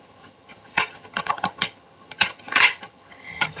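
Blue plastic Blu-ray case being handled and opened: a series of sharp plastic clicks and knocks, the loudest about three seconds in.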